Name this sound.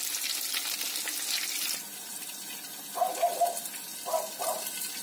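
frying food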